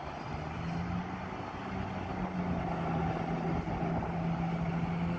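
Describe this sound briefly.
EP1P electric locomotive hauling a passenger train: a steady rumble.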